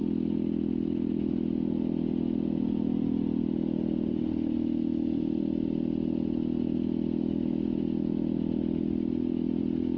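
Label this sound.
motorcycle engine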